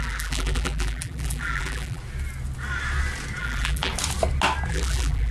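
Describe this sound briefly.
Thin plastic bottle crinkling and crackling with irregular sharp clicks as hands press onion sets into holes cut in its sides and pack soil around them.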